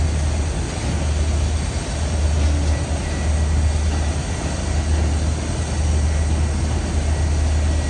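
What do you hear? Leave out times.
Freight train of autorack cars rolling past close by: a steady rolling rumble of steel wheels on rail.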